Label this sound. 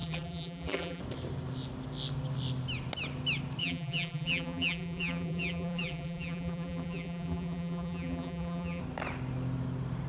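bird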